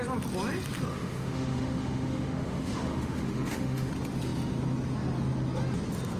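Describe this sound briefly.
Supermarket background.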